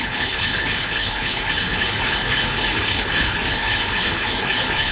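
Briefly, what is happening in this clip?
Aillio Bullet R1 V2 drum coffee roaster running mid-roast: a batch of coffee beans tumbling in the rotating drum with a steady hiss from the fan, pulsing evenly. The beans are still early in the roast, around 145 °C and well short of first crack.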